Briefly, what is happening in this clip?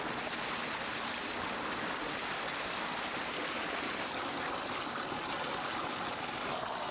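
Water gushing from a tube-well's outlet pipe and splashing over green mangoes held under the stream to wash them.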